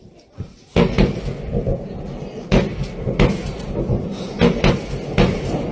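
Grad multiple rocket launcher firing a salvo. It begins suddenly and loudly about half a second in, then a string of sharp bangs, one for each rocket leaving the launcher, comes at uneven intervals of roughly half a second to a second over a continuous rumble of rocket motors.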